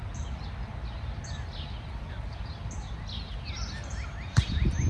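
Small birds chirping over and over in short falling notes, over a steady low outdoor rumble. Two loud thumps come about four seconds in, half a second apart.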